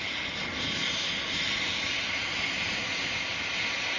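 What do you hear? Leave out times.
Gas torch flame hissing steadily while it heats a small steel ring held in tongs.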